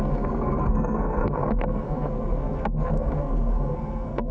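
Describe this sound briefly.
Riding noise on a camera carried on a moving bicycle: a steady deep rumble of wind and road on the microphone, with wavering tones and a few short knocks.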